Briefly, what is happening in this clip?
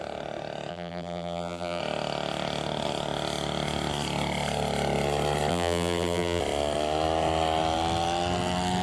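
Engine of a radio-controlled scale Fokker biplane running in flight.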